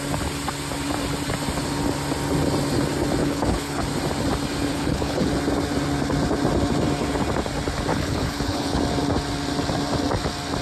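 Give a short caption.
Motorboat engine running steadily with a low hum, wind buffeting the microphone, and scattered short knocks and rattles on the aluminum boat.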